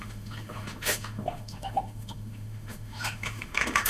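A person drinking water: faint, scattered sips and swallows with small knocks of the cup or bottle.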